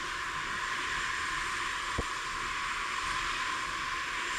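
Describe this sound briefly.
Airbus A380-861's Engine Alliance GP7200 turbofans at taxi power.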